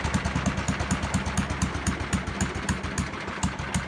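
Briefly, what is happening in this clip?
Kohler engine of a Howard Gem rotavator running steadily.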